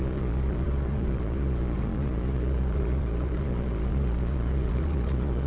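A small boat's outboard motor running steadily, a low even drone, heard from on board. A faint hiss joins about three and a half seconds in.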